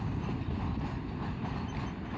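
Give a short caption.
Freight train of cement tank wagons rolling past: a steady rumble of wheels on rail with a rhythmic clacking of wheels over rail joints.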